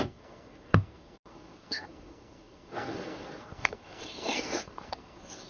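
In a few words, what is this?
stir-frying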